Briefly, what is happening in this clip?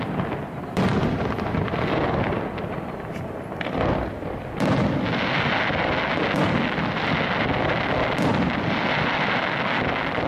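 Aerial fireworks display.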